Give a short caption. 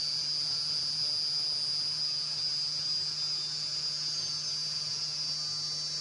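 High-speed spindle of a vertical CNC glass drilling, milling and grinding machine running with a steady high-pitched whine, with the hiss of water coolant spraying as it machines a glass sheet.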